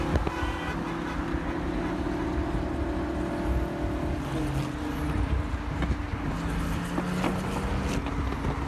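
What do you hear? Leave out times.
Modified, turbocharged Audi R8 V10 cruising alongside on the freeway, heard as a steady, loud engine drone over road and wind noise, with scattered sharp pops.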